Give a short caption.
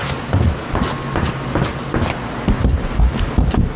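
Hand-prep sounds of croquette dough: a steel mixing bowl knocking and dough being pressed and kneaded by hand on a work surface. Scattered clicks and knocks throughout.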